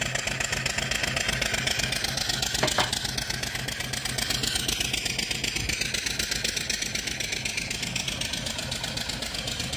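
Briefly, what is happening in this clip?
Vertical single-cylinder steam engine, 3-inch bore by 4-inch stroke, running with its cylinder drain cocks open: steam hisses out in a quick even chuff with each stroke, blowing condensed water out of the cylinder.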